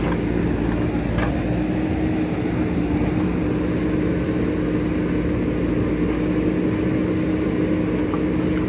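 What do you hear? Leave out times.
JCB 3DX backhoe loader's diesel engine running at a steady speed with a constant hum as the backhoe arm digs, with a few short sharp knocks scattered through it.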